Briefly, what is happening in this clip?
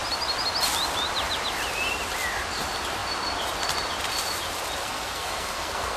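Woodland ambience: small birds chirping and singing, with light rustling of leaves and undergrowth.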